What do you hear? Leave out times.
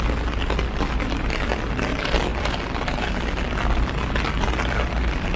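Steady rain falling on a transparent umbrella and the wet street.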